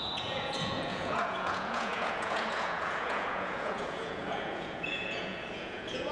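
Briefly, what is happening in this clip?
Handball game play in an echoing sports hall: the ball bouncing and hitting the court again and again, with voices calling out over it.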